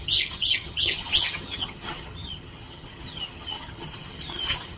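A bird calling: a quick run of short downslurred chirps, about three a second, that fades out after a second and a half, followed by a few faint scattered chirps.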